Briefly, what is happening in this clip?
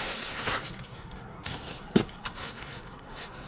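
Plastic trash bags rustling and crinkling as a long reach pole pokes through dumpster contents.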